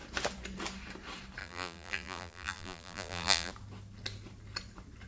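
A person chewing crunchy protein chips: a run of faint, irregular crunches.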